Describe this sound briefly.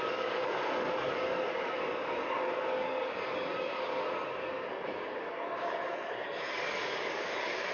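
CSR-built metro train pulling out of an underground station, with a noisy traction-motor whine over the rumble of wheels on rail.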